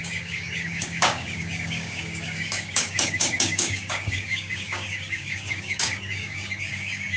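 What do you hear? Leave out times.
A backyard flock of Muscovy ducks and ducklings: a dense, steady chorus of high peeping with scattered louder calls.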